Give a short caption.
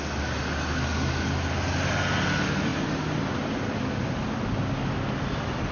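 Road traffic going by.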